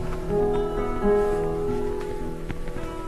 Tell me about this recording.
Recorded on a trans atlantic crossing Southampton-New York while walking from deck 7, the Kings Court self service dining area along to The Corinthian Room, down to the Main Concourse on deck 3 and finally deck 2 outside the computer area. I found walking without making creaking sounds impossible. The double chimes are the lifts. Heard are voices at a quiz in the Golden Lion Pub and part of a recital in The Royal Court Theatre. The final voices are teenagers outside Connexions, a public meeting area with computers. MixPre 3 with 2 x Beyer Lavaliers.